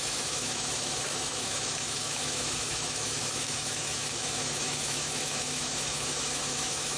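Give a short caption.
Pollock filets frying in butter and grapeseed oil in a cast-iron skillet, a steady sizzle.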